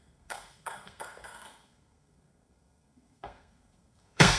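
Celluloid-type table tennis ball bouncing: a quick run of about five light bounces in the first two seconds, a pause, a single tap about three and a half seconds in, then a loud sharp hit near the end as the serve is played.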